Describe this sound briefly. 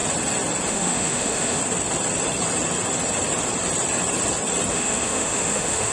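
Small BRRI rice combine harvester running steadily as it cuts standing paddy: a loud, even mechanical din with no break.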